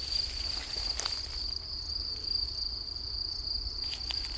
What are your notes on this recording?
above the trees, grass is getting dry and almost all seeds flew already on their seasonal path